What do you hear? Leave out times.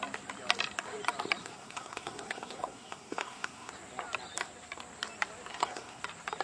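Field hockey sticks tapping balls as several players dribble at once: an irregular scatter of sharp clicks, with voices in the background.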